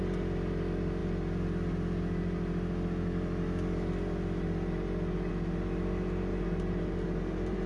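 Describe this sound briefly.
Polaris RZR side-by-side engine running steadily from inside the open cab.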